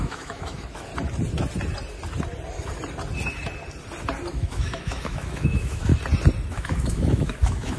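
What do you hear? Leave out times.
Footsteps on stone paving: an uneven run of soft knocks from a walker's shoes.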